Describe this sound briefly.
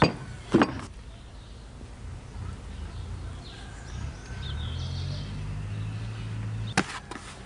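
Bread dough being handled: lifted from a glass bowl, turned out onto a wooden board and pressed flat by hand.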